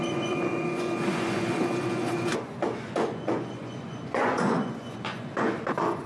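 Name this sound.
sewing machine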